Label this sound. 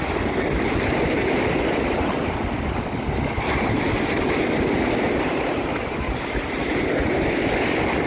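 sea waves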